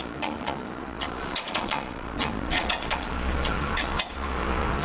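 Irregular sharp metal clicks and taps as a hand tool works the panel shoe of an elevator's sliding landing door in its aluminium sill guide. A low hum comes in about one and a half seconds in.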